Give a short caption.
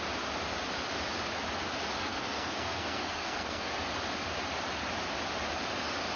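Waterfall cascading in several channels over stepped rock ledges: a steady, even rush of falling water.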